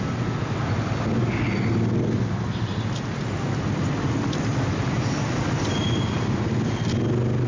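Street traffic: a steady rumble of vehicle engines, with a few light clicks.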